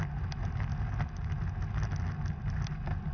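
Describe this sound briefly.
Steady wind rush buffeting an action camera's microphone on a moving road bike, with tyre noise on the asphalt and scattered small knocks from the road.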